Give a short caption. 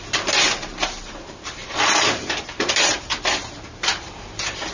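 Paper book pages being ripped out and torn in half, one after another.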